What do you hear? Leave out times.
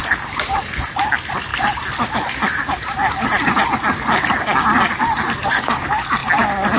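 A large flock of domestic ducks quacking and chattering faintly, many short overlapping calls with no pause.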